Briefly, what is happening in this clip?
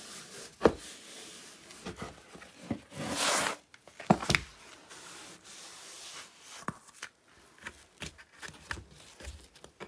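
Hand work rubbing and scraping over a surface, with many small clicks and knocks throughout.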